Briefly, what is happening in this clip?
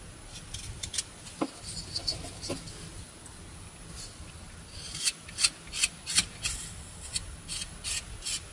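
Mora 122 carving knife slicing thin shavings from a basswood blank.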